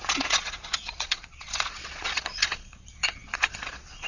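Plastic toy food pieces being picked up and set down, making scattered light clicks and taps, with a brief rising vocal sound at the very start.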